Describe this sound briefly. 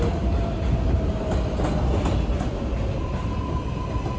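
R188 subway train pulling into an elevated platform.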